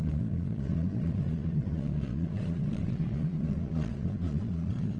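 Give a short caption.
Historic tram running along its rails, heard from on board.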